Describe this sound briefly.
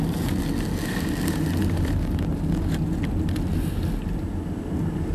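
Road noise of a moving car heard from inside the cabin.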